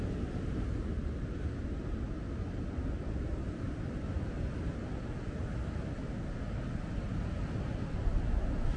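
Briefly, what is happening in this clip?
Big waves crashing onto the shore.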